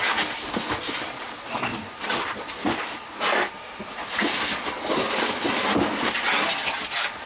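Hands opening and rummaging in a cardboard shipping box: irregular rustling, scraping and light knocks of cardboard and packing.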